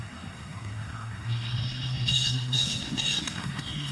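A bird calling: a quick twitter starting about halfway in, then three short chirps about half a second apart, over a faint low hum.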